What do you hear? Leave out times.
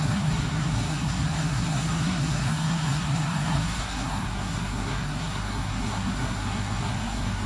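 Hino dump truck's diesel engine running steadily as it backs in and raises its tipper bed to dump soil.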